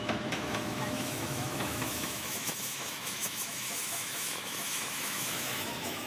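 Gas cutting torch hissing steadily as it cuts through a rusted steel anchor-chain link, with a few light clicks near the start.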